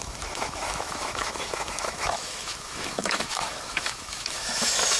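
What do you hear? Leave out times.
Split bamboo slats clicking and knocking and banana leaves rustling as a grilled fish is taken out of its bamboo clamp, with a handful of sharp clicks spread through.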